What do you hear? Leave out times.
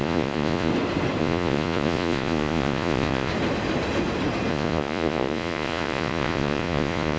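Circus train's coaches and loaded flatcars rolling steadily past on steel wheels: a continuous rumble with clickety-clack over the rail joints.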